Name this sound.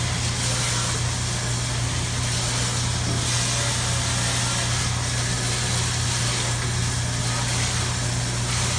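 water spray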